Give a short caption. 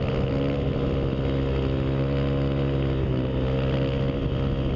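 Snowmobile engine running at speed, its pitch rising and falling with the throttle.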